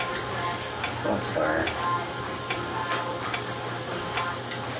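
Soft crackling and scattered small clicks of fingers scrunching and tousling damp, curly hair, over a steady hiss.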